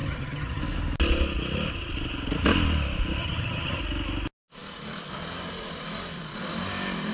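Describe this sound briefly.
Dirt bike engines revving up and down as they ride.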